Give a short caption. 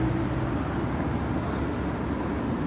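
Road traffic noise with a vehicle engine running close by.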